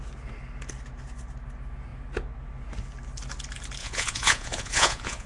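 Trading card packs being handled: a few faint clicks, then, about three seconds in, a couple of seconds of wrapper crinkling and cards rustling, loudest in two short bursts near the end. A low steady hum runs underneath.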